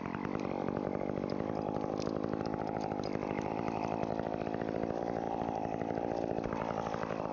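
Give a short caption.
Gasoline chainsaw revved in quick bursts.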